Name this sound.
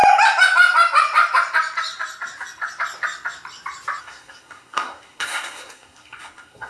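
laughter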